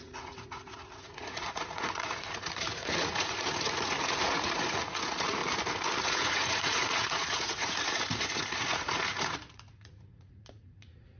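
Baking paper crinkling and rustling as it is rolled and folded tightly around a sandwich. It grows louder about one and a half seconds in and drops to a few soft rustles about nine and a half seconds in, then cuts off just before the end.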